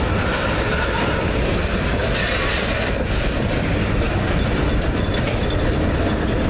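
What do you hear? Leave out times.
Coal train passing close by: the steel wheels of CSX coal hopper cars roll and clack over the rail.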